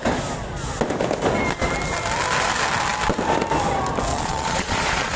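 Fireworks going off: several sharp firecracker bangs over the steady crackling hiss of spark fountains. Wavering whistling tones run through the middle.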